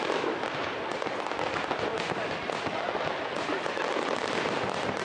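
Aerial fireworks display: many shells bursting in quick succession amid dense, unbroken crackling.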